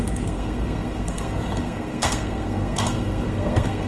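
A few separate keystrokes on a computer keyboard, the sharpest a little after two seconds in, over a steady low hum.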